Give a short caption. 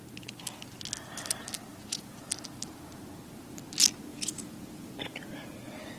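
Small plastic Lego bricks clicking and clattering against each other in a hand: a run of light, irregular clicks.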